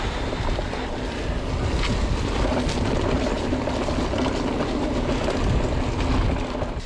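Mountain bike ridden along a trail, heard from an onboard action camera: steady wind rushing on the microphone mixed with the rattle of the bike over rough ground, with a couple of sharper knocks about two and three seconds in.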